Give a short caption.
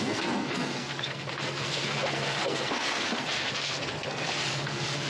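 A plastic trash bag rustling and crinkling again and again as it is handled and rummaged through, over a steady low hum.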